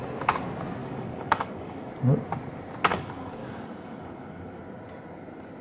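Three separate sharp clicks of a computer mouse button, spaced unevenly over a few seconds, over a faint steady background noise.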